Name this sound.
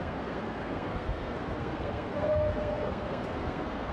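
wind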